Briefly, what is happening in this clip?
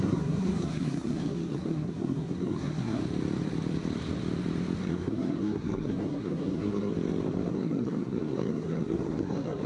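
Honda scooter's single-cylinder engine running as the scooter pulls away from a stop and picks up speed.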